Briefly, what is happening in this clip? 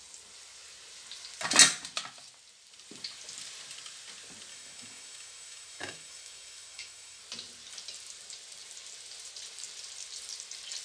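Wontons deep-frying in hot oil in a steel wok.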